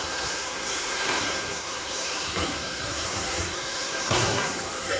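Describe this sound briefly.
Radio-controlled model trucks racing on an indoor carpet track: motors whining and tyres running on the carpet.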